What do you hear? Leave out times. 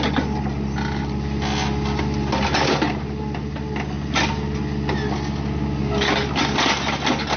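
Kubota mini excavator's diesel engine running steadily under load, with frequent sharp cracks and knocks as it works through brush and trees.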